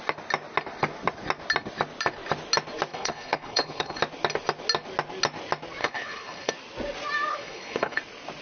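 A pestle pounding chopped onion in a heavy black mortar: rapid, evenly spaced strikes, about three to four a second, stopping about six seconds in, with one more strike near the end.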